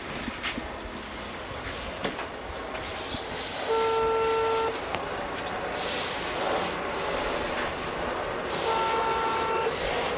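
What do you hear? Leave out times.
Ringback tone from a mobile phone on speaker.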